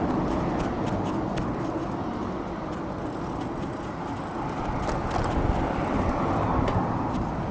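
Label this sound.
traffic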